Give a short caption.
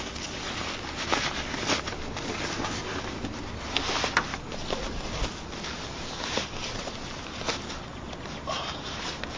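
Nylon parachute canopy rustling and crinkling as it is pressed down and stuffed into its deployment bag, with irregular crackles and small knocks as the fabric is handled.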